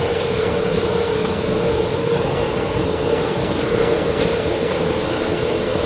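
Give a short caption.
Metro-North M8 electric train standing at the platform, its onboard equipment giving a steady hum with a constant mid-pitched tone.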